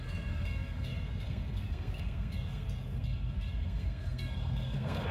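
Norfolk Southern double-stack intermodal freight train rolling past at close range: a steady low rumble of wheels and cars on the rails, with faint steady high tones over it.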